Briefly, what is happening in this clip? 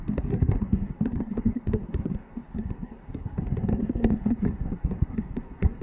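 Fast, irregular tapping.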